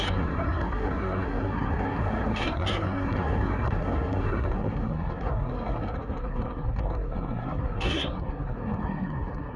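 Motorcycle riding along a road with loud, steady engine and wind noise; the engine hum fades into rushing wind about halfway through. A vehicle horn toots briefly four times: at the start, twice in quick succession about two and a half seconds in, and once more near the end.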